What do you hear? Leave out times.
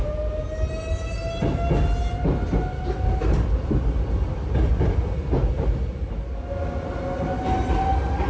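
Cabin sound of a Nose Electric Railway 1700-series electric train accelerating: the traction motors whine, rising in pitch over a steady low rumble, with wheels clacking over rail joints.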